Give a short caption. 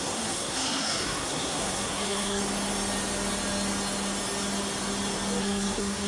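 TEC Charleroi light-rail tram pulling out of an underground station and running off down the line: a steady rumble throughout.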